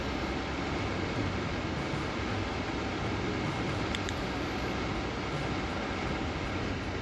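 Steady rushing noise with a low hum in the vehicle cab, with two short sharp clicks about four seconds apart as buttons on a handheld remote are pressed.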